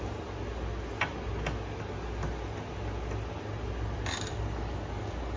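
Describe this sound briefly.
Hand socket ratchet clicking as a bolt is driven in.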